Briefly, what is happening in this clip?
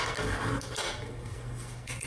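Thin aluminium pull-tab lid of a sardine tin being peeled back by hand: a run of small, irregular metallic clicks and crinkles.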